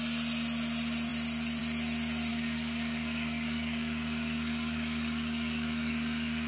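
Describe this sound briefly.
Vibratory bowl feeder of an automatic nylon cable tie machine running.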